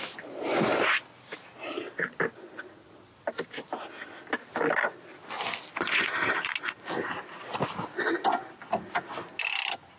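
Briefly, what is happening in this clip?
Hand ratchet on a new brake caliper's mounting bolts.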